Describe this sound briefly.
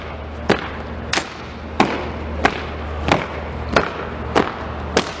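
Step routine.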